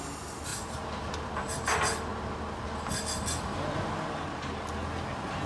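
Workshop machinery running with a steady low drone, broken a few times by short bursts of light metallic clinking and one louder clank about two seconds in.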